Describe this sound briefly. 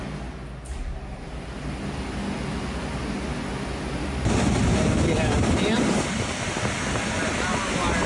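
A steady low hum.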